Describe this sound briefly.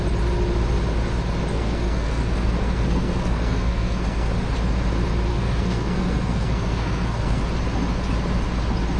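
Tractor engine running steadily under load as it drives a front-mounted snow plough blade through deep snow, with a faint steady whine above the engine.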